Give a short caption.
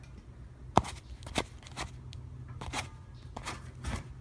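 Blue-backed Bicycle playing cards being handled: a scattering of sharp clicks and snaps, about six, as the deck is spread through and split into two packets, over a faint low hum.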